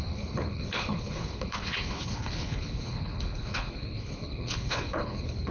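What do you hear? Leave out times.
Shop work on a truck's leaf-spring suspension: a string of sharp metal knocks and clanks from tools and parts being handled, spread irregularly over a steady background hum.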